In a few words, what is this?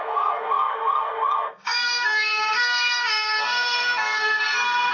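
phone alarm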